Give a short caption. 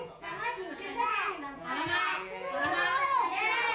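Young children playing, their high voices chattering and calling out over one another, with a few short low thumps.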